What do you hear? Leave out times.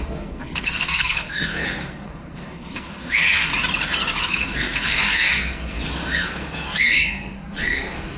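A colony of cockatiels calling.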